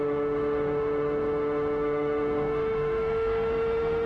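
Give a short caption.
Yamaha MT-09's inline three-cylinder engine through a Yoshimura R55 slip-on exhaust, heard while riding at a steady cruise.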